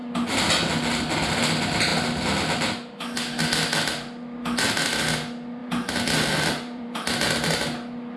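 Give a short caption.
MIG welder laying short beads on an exhaust muffler.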